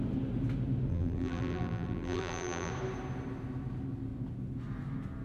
urban exploring in old Riga power station (binaural) Latvia